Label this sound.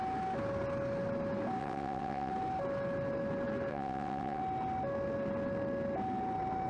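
level crossing alarm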